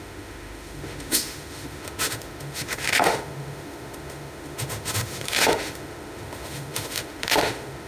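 Large kitchen knife slicing a yellow bell pepper into strips on a wooden cutting board: several unhurried cuts a couple of seconds apart, each ending in a crisp knock of the blade on the board.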